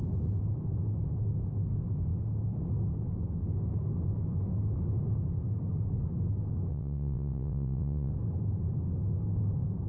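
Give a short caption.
Steady road and engine noise heard inside a moving Volkswagen's cabin while cruising: a low rumble that holds even throughout, with no sharp knocks or changes.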